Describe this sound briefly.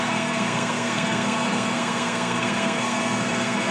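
Metal lathe running steadily with a constant motor hum and whine, turning a rifle barrel while a hand-ground radius cutter cuts the cone breech.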